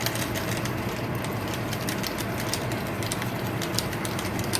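Hand pepper mill twisted steadily, grinding black peppercorns with a continuous run of small gritty, ratcheting clicks.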